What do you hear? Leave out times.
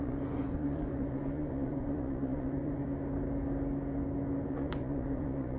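Steady low hum with a constant tone, over faint room noise.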